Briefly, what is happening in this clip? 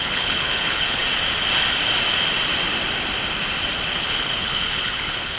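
Steady outdoor background hiss with a constant high-pitched ring on top, unchanging throughout, with no distinct knocks or clicks.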